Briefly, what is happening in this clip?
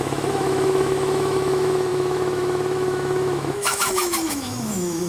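Turbocharged truck-pulling diesel engine running flat out under load with a steady high note.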